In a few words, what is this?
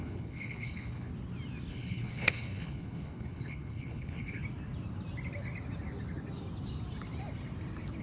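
golf club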